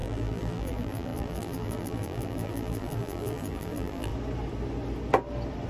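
A small glass spice shaker with a metal cap set down on a table: one sharp clack with a brief ring near the end, over a steady low room hum.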